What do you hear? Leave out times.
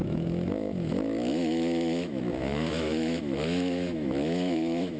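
Off-road motorcycle engine running hard, its pitch rising and falling again and again as the rider works the throttle and shifts over the dirt track.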